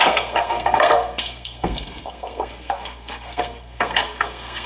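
Plastic exhaust sensor module and its wiring harness being pushed over a truck's frame rail by hand: irregular light clicks, scrapes and rustling.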